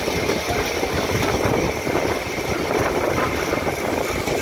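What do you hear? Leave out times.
Diesel-hauled passenger train running at speed, heard from on board: a steady, even rumble of wheels on rails.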